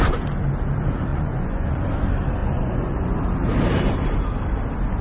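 Steady low rumbling noise of wind buffeting a handheld phone's microphone, with brief louder gusts just after the start and about four seconds in.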